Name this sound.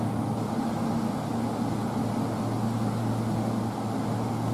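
hum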